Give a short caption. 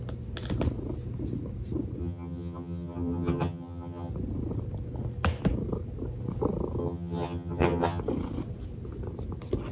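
Domestic cat purring steadily close to the microphone, under frequent short rustles and clicks from a hand rubbing through its fur.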